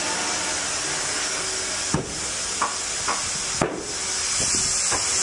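Steady running noise of an electric band sawmill, with a string of about six sharp wooden knocks in the middle stretch as a squared log and its slabs are shifted on the steel log bed.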